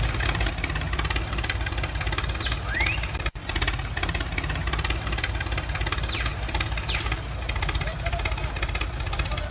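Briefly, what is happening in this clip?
Steady low rumble of a diesel tractor engine running at idle.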